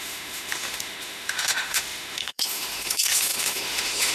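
Paper rustling and short scratchy handling sounds as the pages of a bound bullet journal are turned, with a sharp click about halfway through, right before the sound cuts out for an instant.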